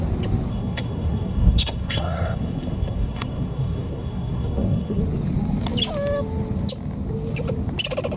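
Baby macaque giving short, high squeaks that fall in pitch, about one and a half seconds in and again about five and a half seconds in, then a fast stuttering squeal near the end.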